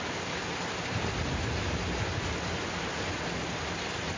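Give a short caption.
Heavy rain pouring steadily onto a paved street in a thunderstorm.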